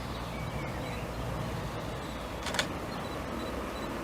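Two short sharp camera shutter clicks about two seconds apart, over quiet outdoor background noise.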